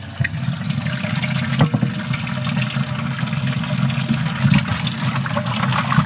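Water rushing and splashing over the steady low running of the boat's Mercury 50 outboard motor, with a couple of knocks.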